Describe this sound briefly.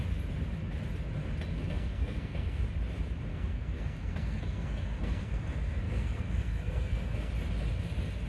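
Freight train of covered hopper cars rolling past at close range.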